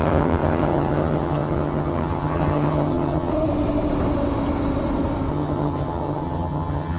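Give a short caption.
LiveWire One electric motorcycle on the move: wind rushing over the mounted microphone.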